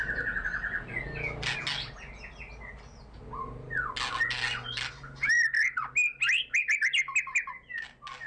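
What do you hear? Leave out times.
White-rumped shama (murai batu) singing in loud bursts: a falling whistle, chattering trills and gliding whistled phrases mixed with sharp clicking notes, with short pauses between phrases.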